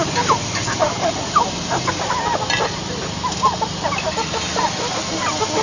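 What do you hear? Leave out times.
Many caged chickens clucking, with short overlapping calls throughout, over a steady background hiss and a faint low hum.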